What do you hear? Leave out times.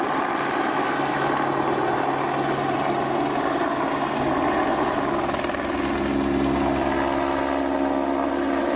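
Eurocopter AS350 single-engine helicopter flying low with an underslung load on a long line: loud, steady turbine and rotor noise.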